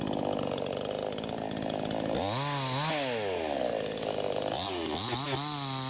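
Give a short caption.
Anbull 52cc two-stroke chainsaw cutting the limbs of a fallen tree. It idles steadily.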